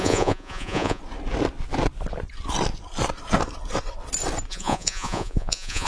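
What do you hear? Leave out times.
Crushed ice being scooped with a metal spoon from a glass bowl and crunched in the mouth: a steady run of close, sharp crackles and scrapes.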